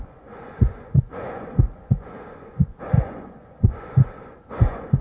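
Slow heartbeat-like double thumps, one deep pair about every second, each followed by a soft hissing swell, laid over the footage as a soundtrack effect.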